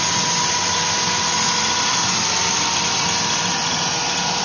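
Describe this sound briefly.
Bitec handheld circular saw running with a high motor whine, the saw mounted on a wheeled carriage on steel rails. Its pitch glides down and back up at times, and the sound breaks off and resumes abruptly a few times.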